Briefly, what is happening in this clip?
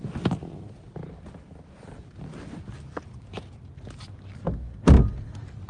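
Scattered clicks, knocks and thuds around a parked car.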